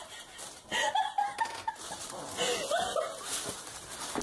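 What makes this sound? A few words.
laughter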